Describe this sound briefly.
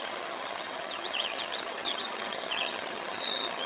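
Songbirds chirping and singing repeatedly over a steady outdoor hiss.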